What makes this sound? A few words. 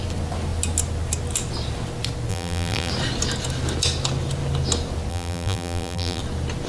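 carburetor hardware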